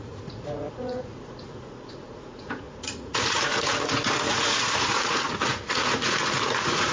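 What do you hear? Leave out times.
A shopping bag crinkling and rustling loudly as it is handled and opened.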